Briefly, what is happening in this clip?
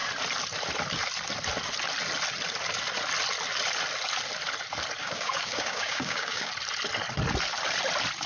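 Water trickling steadily from a bamboo pipe spout into a plastic basin, with splashing as hands wash in the water. A few dull knocks and splashes stand out.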